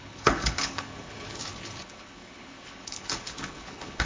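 Chef's knife pressed down through a block of brownie dough, the blade knocking on a plastic cutting board twice: about half a second in and again near the end. Softer crackles of plastic wrap come in between.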